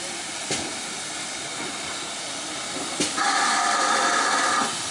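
Steam locomotive whistle giving one short blast of about a second and a half, a little over three seconds in, over a steady hiss of steam from GWR Prairie tank 4141.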